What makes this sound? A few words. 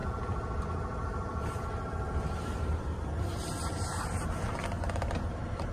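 rubbing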